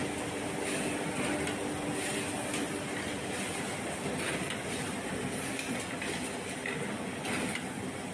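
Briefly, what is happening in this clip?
HL QSZ380 automatic three-side book trimmer running: a steady mechanical hum with irregular clacks and knocks from its moving mechanism.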